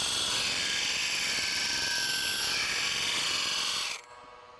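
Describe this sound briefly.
Tradesman DC bench grinder at about 1500 RPM hollow grinding the bevel of a new steel plane blade.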